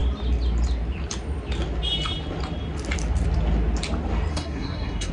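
Close-up eating sounds: chewing and lip smacks heard as a scatter of short wet clicks, over a steady low hum, with a brief high chirp about halfway through.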